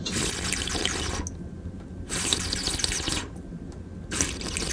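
Three separate bursts of faint, wet liquid sound, each about a second long.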